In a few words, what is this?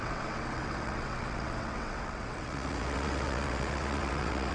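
tractor engine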